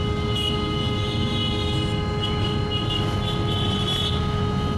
Rijeka, Croatia, Motors Noon - Motors Motors Noon Noon